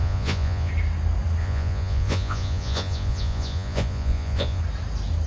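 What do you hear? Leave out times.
Hand hoe (cangkul) chopping into the earth of a ditch.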